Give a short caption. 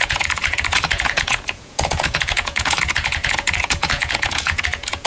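Fast, steady typing on a Dolch PAC 60 keyboard fitted with vintage Cherry MX Blue clicky switches: a dense run of sharp key clicks with a few brief pauses between bursts.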